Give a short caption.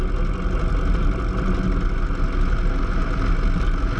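Cessna 150's Continental O-200 four-cylinder engine and propeller running steadily at low power on the ground.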